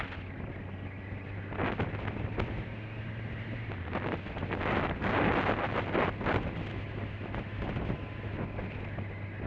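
Motorcycle engine running steadily at cruising speed, heard from a camera on the bike, with wind buffeting the microphone in repeated gusts.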